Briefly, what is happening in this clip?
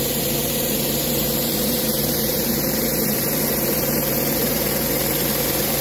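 Pressure washer's petrol engine running steadily, with the hiss of high-pressure water spraying from a rotary flat surface cleaner onto wet pour rubber surfacing.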